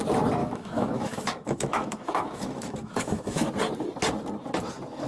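Irregular knocks, clicks and rustling as a handcuffed man shifts about and works his cuffed hands on the hard rear seat of a patrol car, heard inside the closed back cabin.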